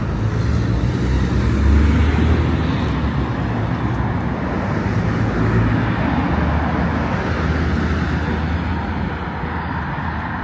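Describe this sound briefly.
Road traffic: cars passing on a street.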